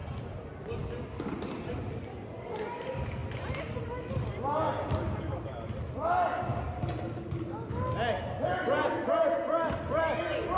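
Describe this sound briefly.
A basketball being dribbled and bounced on an indoor gym court during a youth game, with players' feet moving on the floor and voices calling out across the hall.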